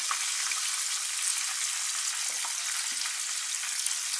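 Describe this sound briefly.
Breaded chicken pieces deep-frying in a small saucepan of hot oil: a dense sizzle with scattered pops and crackles.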